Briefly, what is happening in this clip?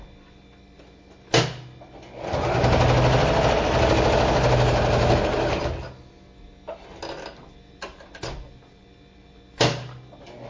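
Electric home sewing machine stitching fabric in two runs.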